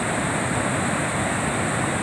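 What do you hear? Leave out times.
Steady rush of water pouring through a concrete weir's spillway, an even noise with no breaks.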